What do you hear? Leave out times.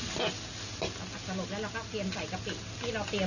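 Water mimosa sizzling as it is stir-fried in a metal wok: a steady frying hiss, with the metal spatula scraping and clanking against the pan now and then.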